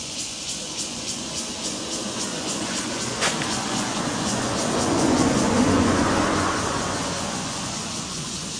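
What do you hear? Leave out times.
Outdoor background: a steady high hiss with rapid fine ticking.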